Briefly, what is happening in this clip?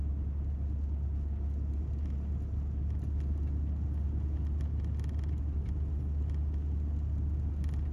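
Steady low rumble of a car on the move, engine and road noise.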